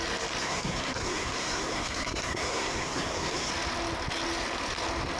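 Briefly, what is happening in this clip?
Bicycle rolling along a paved trail.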